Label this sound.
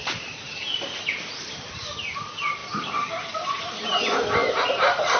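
bird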